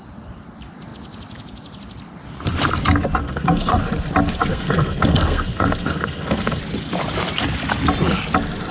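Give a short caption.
A hooked largemouth bass being fought through matted weeds beside a kayak.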